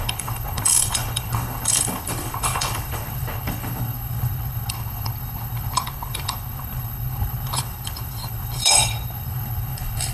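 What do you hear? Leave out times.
Metal clinks and clicks of tools and clutch parts being handled on a motorcycle's exposed clutch.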